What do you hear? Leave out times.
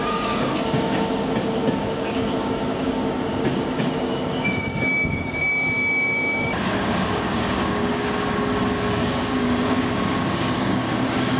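Freight trains passing close by: the steady drone of Class 66 diesel locomotives' engines and the rumble of wagons rolling over the rails.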